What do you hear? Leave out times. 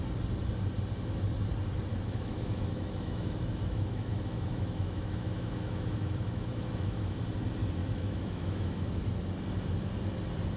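A road vehicle travelling steadily at speed, heard from on board: a constant low engine drone mixed with tyre and road noise.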